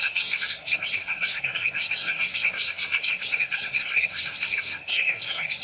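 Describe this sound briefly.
Bird calls of the perenjak (prinia) kind played through a Bluetooth speaker as a trapping lure.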